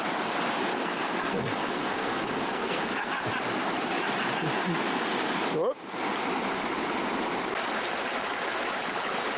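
A fast mountain river rushing steadily over stony rapids, with a brief laugh about one and a half seconds in.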